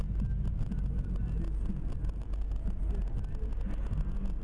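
Car driving, heard from inside the cabin: a steady low engine and road rumble.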